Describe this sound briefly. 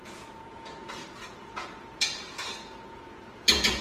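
Cookware handled at the stove while checking a pot of simmering quinoa: a few light clicks.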